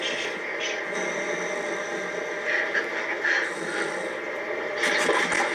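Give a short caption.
Steady drone of a private jet's cabin in flight.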